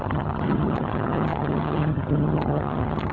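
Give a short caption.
Strong wind, 35 knots gusting to 55, buffeting a waterproof camera's microphone, mixed with waves and water splashing around a sea kayak. A few sharp knocks stand out.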